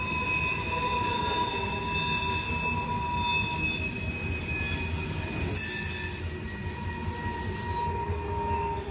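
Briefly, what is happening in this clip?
Freight train cars rolling past, their wheels squealing in several high, shifting tones over a steady low rumble.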